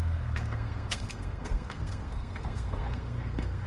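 Footsteps and scattered light clicks as people climb porch steps, over a steady low rumble on the microphone.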